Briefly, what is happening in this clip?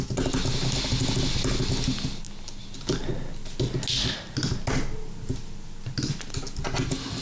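Typing on a computer keyboard: a quick, uneven run of faint key clicks.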